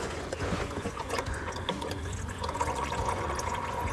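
Engine oil pouring in a steady stream from the open oil filter housing of a 3.0L Duramax inline-six diesel, splashing into a drain pan. About two and a half seconds in, a faint steady tone joins the splashing.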